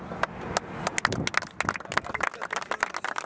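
A small group of people applauding, many irregular hand claps, with voices talking underneath.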